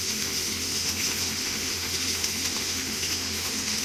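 Hot oil sizzling steadily around chickpea cutlets as they shallow fry in a pan.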